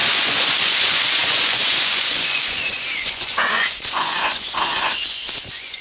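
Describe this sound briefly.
Forest ambience: a steady rushing, hiss-like noise cuts in suddenly.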